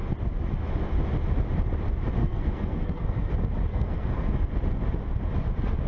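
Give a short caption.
Truck driving at speed on the highway, heard from above its cab: a steady low rumble of engine and tyres with wind buffeting the microphone.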